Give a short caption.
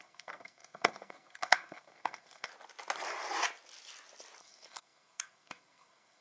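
Clear plastic doll packaging crinkling and rustling as it is handled, with scattered sharp clicks and taps.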